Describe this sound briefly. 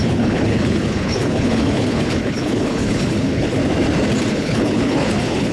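BNSF intermodal freight train rolling past at speed: a steady, loud rumble of steel wheels on rail from double-stack container well cars and trailer-carrying flatcars.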